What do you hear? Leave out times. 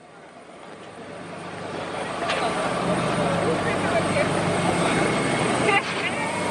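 Outdoor airport noise.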